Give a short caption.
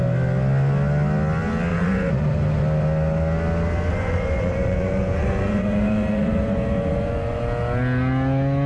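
Ported rotary engine in a pickup truck pulling through the gears.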